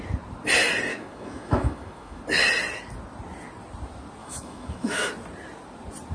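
A woman's short, hissy breaths out, three about two seconds apart, one with each diagonal crunch she does.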